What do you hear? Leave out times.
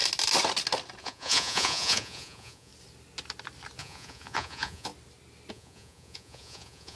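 Clear plastic packaging insert and cardboard window box of a Funko Pop vinyl figure crinkling and clicking in the hands as the figure is pulled out.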